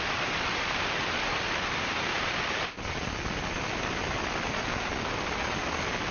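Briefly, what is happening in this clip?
Band sawmill running.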